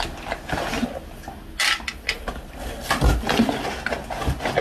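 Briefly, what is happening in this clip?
A small plastic case and cardboard packaging being handled: soft rustling with scattered light clicks and taps.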